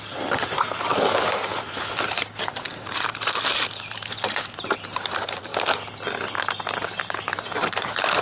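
A cardboard shipping box being opened by hand, then plastic bags of parts and clear tubing crinkling and rustling as they are handled, with scattered knocks and taps.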